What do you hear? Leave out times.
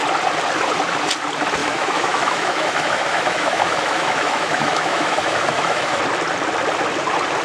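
Steady rushing noise of running water.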